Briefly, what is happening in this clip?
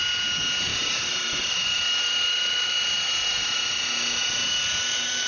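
Electric rotary polisher with a round buffing pad running at a steady speed against a car's painted hood, a continuous high motor whine over a hiss of the pad on the paint.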